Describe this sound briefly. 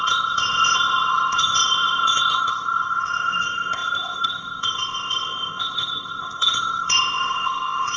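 Wind chimes ringing.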